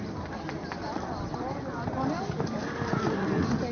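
Indistinct talking of nearby people, with the hoofbeats of a horse cantering on a sand arena.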